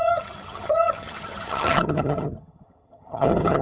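A man's voice gives two short yelps in the cold river water. Then water splashes and sloshes close against the microphone in three loud bursts.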